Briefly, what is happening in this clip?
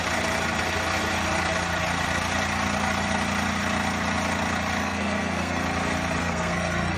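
BEIYI excavator-mounted hydraulic vibro plate compactor vibrating against gravel, over the excavator's running engine.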